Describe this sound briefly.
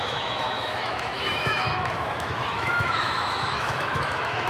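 Volleyball hall ambience: many voices from players and spectators, with short sneaker squeaks on the court floor and the knocks of volleyballs being hit and bounced, in a large echoing hall.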